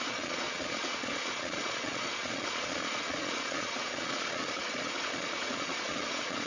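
Electric hand mixer running steadily, its twin wire beaters churning mashed banana and coconut sugar in a stainless steel bowl, with a steady high whine from the motor.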